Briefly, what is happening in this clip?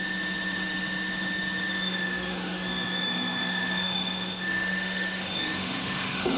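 Sliding-table circular panel saw running steadily while its blade rips along paulownia slab-edge offcuts to edge them into boards.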